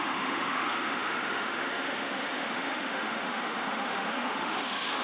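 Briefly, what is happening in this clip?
Steady outdoor background noise, like a distant traffic hum.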